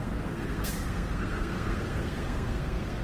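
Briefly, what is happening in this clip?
Steady city street traffic, a continuous low rumble of engines and tyres.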